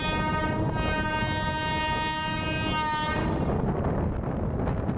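An Indian Railways WAG-7 electric locomotive sounds its horn in one long, steady blast of about three seconds as it approaches. The horn stops, leaving low rumbling wind noise on the microphone.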